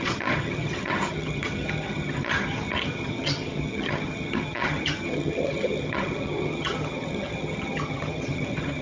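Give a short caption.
A man eating noodles close to the microphone.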